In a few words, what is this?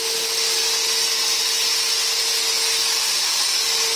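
fogger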